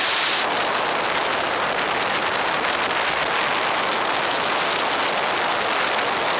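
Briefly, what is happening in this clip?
Wind rushing over the camera microphone of a moving motorcycle: a loud, steady hiss that drowns out the engine and road.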